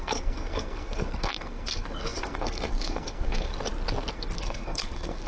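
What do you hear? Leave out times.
Close-miked biting and chewing of spicy chili-coated skewered food: crunchy bites and many small wet mouth clicks, with a few louder, longer bites spread through.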